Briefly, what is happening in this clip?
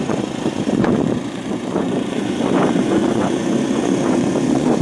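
KTM 350 EXC-F single-cylinder four-stroke engine running at low speed, its pitch rising and falling with the throttle. Short sharp knocks are scattered through it.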